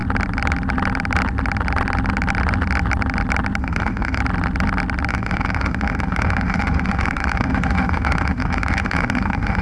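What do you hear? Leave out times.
Bicycle rolling along a concrete block-paved bike path, heard through a bike-mounted action camera: a steady rumble with a fine, irregular rattle from the tyres running over the paving joints.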